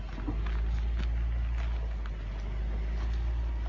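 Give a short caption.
Land Rover Discovery engine running at low revs as the SUV crawls over rocks, with tyres crunching on gravel and small stones clicking.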